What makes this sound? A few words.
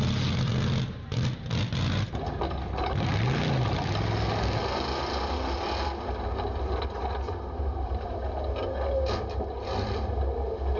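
truck engine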